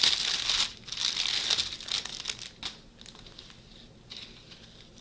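Clear plastic wrapping crinkling and rustling as a bundle of small bags of diamond-painting drills is unwrapped. It is loud for the first three seconds, then dies down to faint scattered rustles and clicks.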